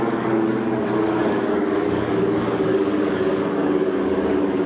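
A vehicle's engine runs steadily at an even speed close by, its drone wavering slightly in pitch.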